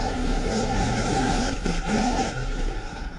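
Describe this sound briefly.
Enduro motorcycle engine revving up and easing off again and again as it is ridden hard through a cross-country test. The pitch rises and falls in repeated sweeps.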